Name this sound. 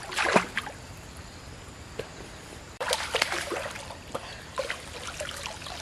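water splashing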